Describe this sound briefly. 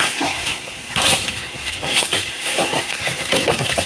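Scattered light knocks, clacks and scrapes of cut wooden poles being handled and fitted onto a shelter frame, with a folding hand saw working on a pole.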